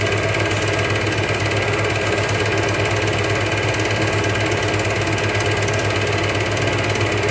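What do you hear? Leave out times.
Cine film projector running: a steady whirr and fast, even clatter from the film-advance mechanism over a low motor hum.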